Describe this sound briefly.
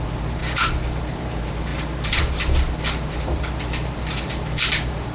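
Irregular clicking of a 3x3 speedcube being turned during a solve, single clicks and short runs of two or three, over a steady low hum.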